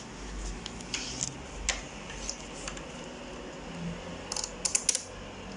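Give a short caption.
Scattered small metallic clicks and taps of a screwdriver and parts on the metal side frame of an Epson LQ-310 dot-matrix printer, as its carriage rod is worked loose.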